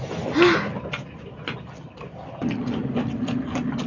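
Close-up eating sounds: lip smacking and wet chewing clicks from people eating rice and curry by hand. A low steady hum comes in about halfway through.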